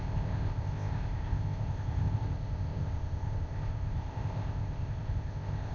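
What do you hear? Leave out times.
Vossloh G 1206 diesel-hydraulic locomotive running along the line, heard from its cab: a steady engine drone with wheel noise on the rails.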